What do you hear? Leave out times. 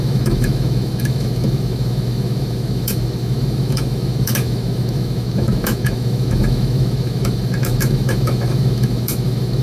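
Irregular small metallic clicks and ticks of a lock pick working the pins of a Mul-T-Lock Interactive cylinder under tension, its serrated pins catching as they are lifted.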